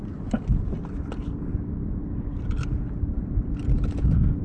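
Handling noise: a few light clicks and scrapes in the first second and a half, then a dull thump about four seconds in, over low rumble and a faint steady hum.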